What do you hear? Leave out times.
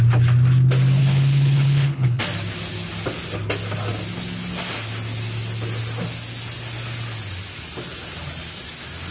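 Graco airless spray gun with a 310 fine-finish tip spraying paint at around 1300 psi: a steady loud hiss, broken by a few brief gaps where the trigger is let off between passes.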